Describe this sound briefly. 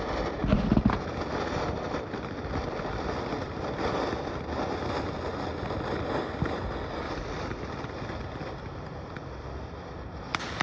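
Ground fountain firework hissing steadily as it sprays sparks.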